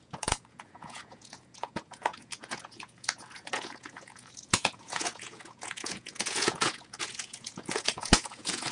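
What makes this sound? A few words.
shrink wrap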